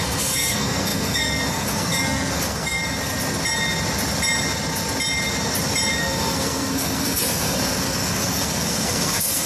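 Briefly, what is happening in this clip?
Amtrak passenger train led by a GE P42 diesel locomotive rolling slowly past, its diesel engine running with a low rumble. Steady high ringing tones pulse on and off throughout.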